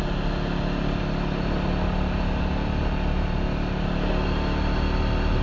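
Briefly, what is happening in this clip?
Honda PCX scooter's single-cylinder engine running steadily under way.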